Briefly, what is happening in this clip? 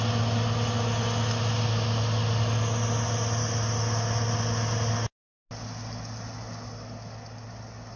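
Claas Tucano combine harvester running at working speed as it harvests rapeseed: a loud, steady engine drone with a hum of threshing machinery.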